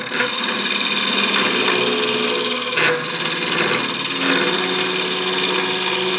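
A curved-shaft hollowing tool cutting inside a wooden cylinder as it spins on a wood lathe: a steady rasping scrape of steel on wood, with the lathe's hum under it. There is a brief jolt in the cut about three seconds in.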